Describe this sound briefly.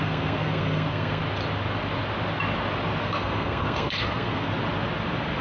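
Metal spoon and cutlery clinking against plates and dishes.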